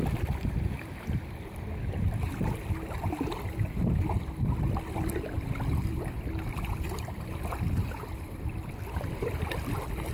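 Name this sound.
wind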